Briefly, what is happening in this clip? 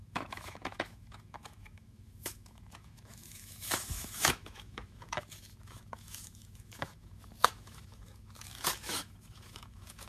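Cardboard-backed clear plastic blister packaging being torn and pulled open, crinkling.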